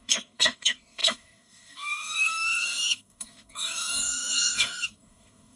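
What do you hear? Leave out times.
Peregrine falcons calling in the nest box.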